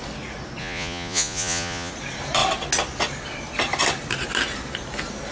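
Sharp metallic clicks and clinks from thin abrasive cut-off discs being handled and fitted onto the mandrel of a handheld grinder, a quick scatter of ticks between about a half and four and a half seconds in; the grinder is not running.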